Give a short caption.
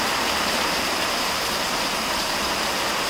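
Heavy rain pouring steadily onto garden foliage and a wet dirt path, an even unbroken hiss.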